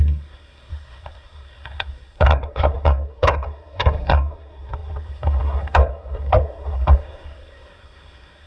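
Handlebar-mounted action camera knocking and rattling in its mount as the bicycle jolts over the road: a run of sharp knocks with low thumps, thickest in the middle and dying away near the end.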